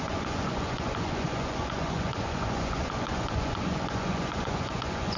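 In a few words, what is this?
ticking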